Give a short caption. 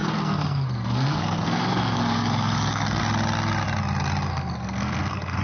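V8 engine of a mini pulling tractor, running through short open exhaust stacks.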